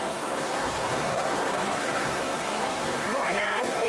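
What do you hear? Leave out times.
Steady rush of moving and splashing pool water under a constant babble of many voices.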